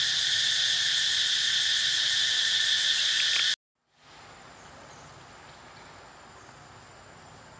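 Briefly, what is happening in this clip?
Loud, steady chorus of forest insects buzzing in several high pitches.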